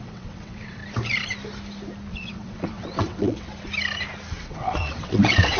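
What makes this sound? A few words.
bird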